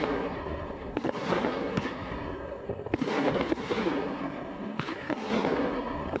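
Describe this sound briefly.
Fireworks display.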